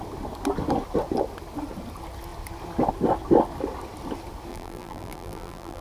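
Sea water sloshing and gurgling against rocks in two short spells of splashes, about half a second in and again about two and a half seconds in, over a low, steady rumble.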